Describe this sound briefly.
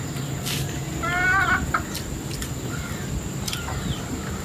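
Village chickens (ayam kampung) calling.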